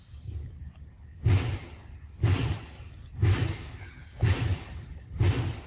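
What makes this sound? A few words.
monkey eating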